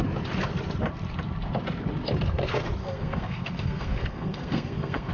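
Wind buffeting the microphone on a small boat at sea, over a steady low rumble, with scattered short knocks and taps.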